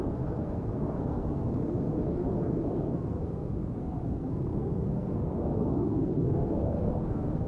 Gavà Mar
Airplanes rising over the sea waves on a nice windy day
Gavà, Spain